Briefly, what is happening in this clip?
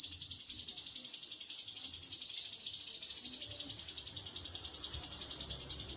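A caged cucak cungkok leafbird singing a long, unbroken, very fast high rolling trill, its rapid notes running together without a pause.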